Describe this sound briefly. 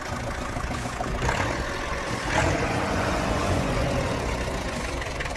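Massey Ferguson 595 tractor's six-cylinder Perkins diesel idling steadily.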